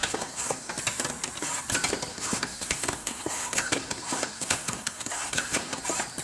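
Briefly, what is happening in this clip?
Automated production-line machinery running: a steady mechanical din with constant rapid clicking and metallic clatter.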